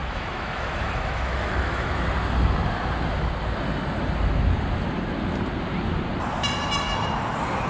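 Steady road traffic noise with a low rumble of wind on the microphone. About six seconds in, a brief high-pitched tone with many overtones sounds for about a second.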